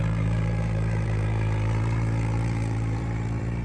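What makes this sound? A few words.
tractor engine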